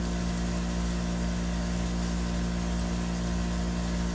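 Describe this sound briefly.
Steady low machine hum made of several fixed tones, with a few faint clicks of metal parts being handled.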